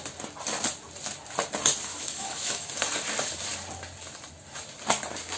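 Scissors cutting through a bubble-wrap parcel, with the plastic wrapping crinkling as it is handled and irregular sharp snaps and clicks.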